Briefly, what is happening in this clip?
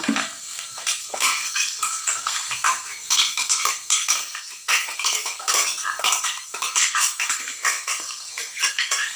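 Steel spoon scraping and clinking against a steel mixer-grinder jar and its lid, scooping out wet ground chutney paste, in many short irregular strokes.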